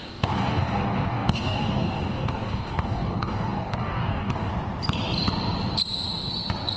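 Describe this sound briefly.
A basketball being dribbled on a hard court floor in an echoing hall.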